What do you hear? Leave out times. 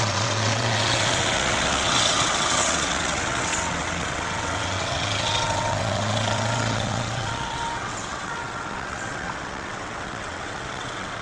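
Scania 4-series truck's V8 diesel pulling a heavy oversize load past, a loud steady low drone.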